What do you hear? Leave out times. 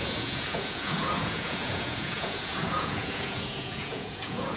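Full-servo bottle screen printing machine running.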